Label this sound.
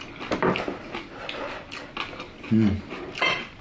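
dishes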